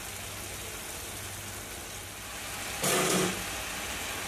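Pan of prawns and vegetables with an egg sizzling and bubbling steadily in birch sap. About two and a half seconds in, a sharp double clack: a toaster popping up with pitta bread.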